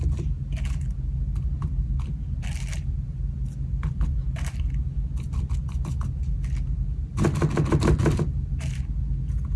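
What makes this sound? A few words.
gold leaf handling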